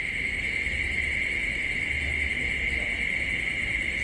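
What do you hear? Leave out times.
Night insect chorus: a steady, unbroken high trilling with no pauses. A few faint low rumbles come and go beneath it.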